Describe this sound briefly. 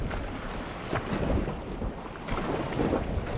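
Gentle sea waves lapping and washing over a rocky shore: a continuous rush of water broken by many small splashes and surges.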